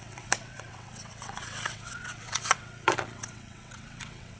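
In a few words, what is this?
plastic packaging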